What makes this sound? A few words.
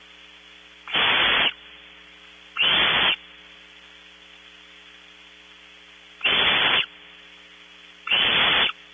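barn owl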